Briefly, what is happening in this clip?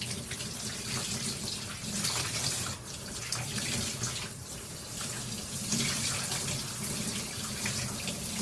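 Steady rushing noise over a low hum, dipping briefly a few times.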